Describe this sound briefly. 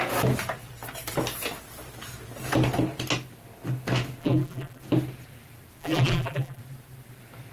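Irregular knocks and clicks of a serving tray being assembled by hand on a tabletop: the printed panel is slid into its frame and the side pieces are fitted on.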